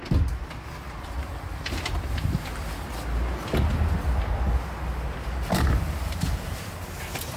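Toyota HiAce van doors being shut: two sharp thuds, the louder about five and a half seconds in, with lighter knocks and low rumbling handling noise between.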